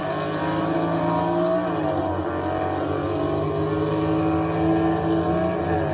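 A car engine running steadily, its pitch shifting about one and a half seconds in and again near the end as the revs change.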